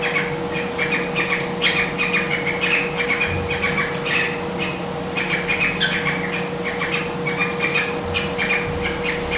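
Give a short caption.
Cockatiels chirping during mating: long runs of short, rapidly repeated chirps with only brief pauses.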